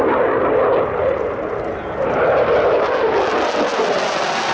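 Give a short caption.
Jet noise of a Dassault Rafale's twin Snecma M88 turbofans in display flight, with the afterburner lit.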